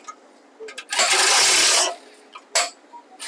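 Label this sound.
impact wrench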